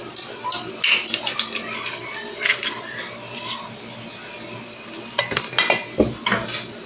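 Cooking oil poured from a glass bottle into a non-stick wok, then faint irregular crackling and ticking as the oil heats in the pan.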